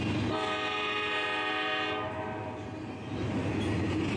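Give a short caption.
Intermodal freight train passing close by: a steady rumble of the cars, with wheels clicking over rail joints.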